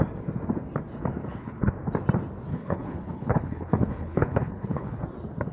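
Aerial fireworks bursting in a rapid, irregular string of bangs and crackles, several a second, over a steady low rumble.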